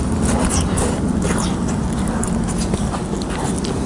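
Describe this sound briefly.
A person biting into and chewing a toasted sub roll filled with buffalo chicken and cheesesteak, heard faintly as scattered small clicks and crunches over a low steady hum.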